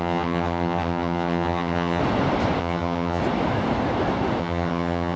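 Gullfoss, a large two-tiered waterfall, pouring: a steady, unbroken rush of heavy falling water.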